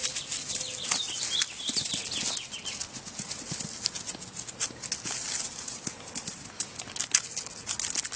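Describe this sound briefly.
Irregular rustling, scuffing and small knocks as a puppy scrambles and plays with its toys on dry grass, mixed with handling noise from the phone being moved about close by.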